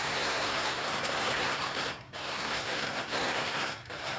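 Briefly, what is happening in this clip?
Aluminium foil crinkling and crumpling as it is folded and pressed tightly around a brisket, with a few short pauses.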